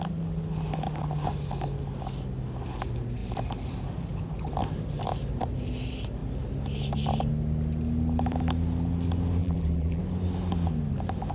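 Fly-fishing gear and the angler's hands handled close to the microphone while a small chub is played and swung in: scattered sharp clicks and brief rustling, over a low steady hum that slides in pitch near the end.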